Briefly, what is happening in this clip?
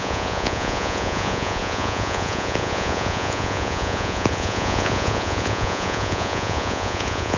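Steady rain falling, with scattered drops ticking, over the rush of river water.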